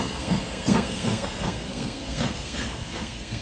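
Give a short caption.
Steam locomotive working a train.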